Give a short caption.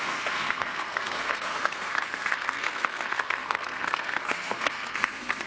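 Lecture-hall audience applauding steadily after the close of a speech, many hands clapping at once at an even level.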